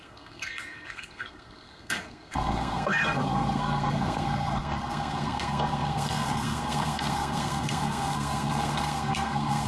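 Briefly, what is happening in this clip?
Hands dismantling a large power amplifier: scattered sharp clicks and knocks of metal panels, parts and tools being handled.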